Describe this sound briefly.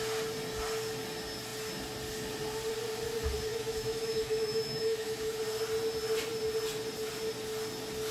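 Stanley stainless-steel wet/dry shop vacuum running steadily with a constant whine as its hose sucks debris out of a couch base.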